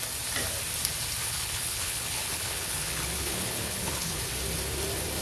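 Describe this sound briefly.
Raw chicken thighs sizzling on a smoking-hot flat-top griddle, a steady frying hiss.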